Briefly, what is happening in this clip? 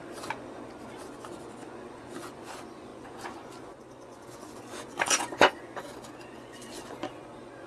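A metal speed square and pencil handled on a wooden workbench, giving scattered light taps and clicks against the wood.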